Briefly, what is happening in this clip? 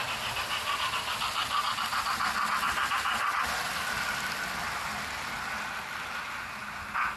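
00 gauge model trains running on the track, a fast, even rattling clatter of wheels and motors.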